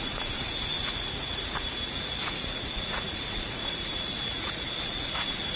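Steady high-pitched insect drone, holding one unchanging pitch, with faint short chirps here and there.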